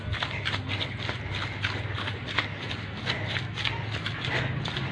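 Feet treading and stamping a wet mix of clay and sand, with quick, irregular squelching slaps, as the clay and sand are worked together into a pottery clay body.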